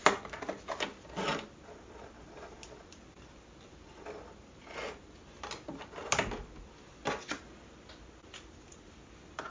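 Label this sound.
sewing machine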